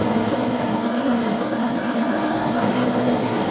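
Steady mechanical hum and whir of a Dörries Scharmann CNC floor boring and milling machine running under power, with several held tones over it. A faint high hiss comes and goes over the last part.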